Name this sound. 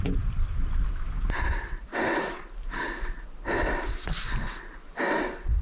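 breathing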